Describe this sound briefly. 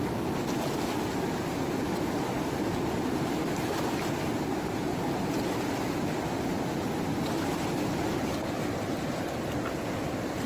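Steady rush of flowing river water, even and unbroken, with a few faint short clicks over it.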